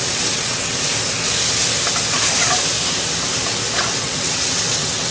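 Thinly sliced beef sizzling in a very hot wok, a steady hiss as it is stirred and fried over high heat.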